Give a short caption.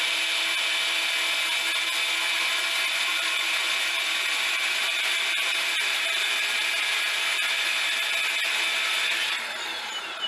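Electric motor and rotor drive of a Hirobo Vertol tandem-rotor model helicopter spinning up.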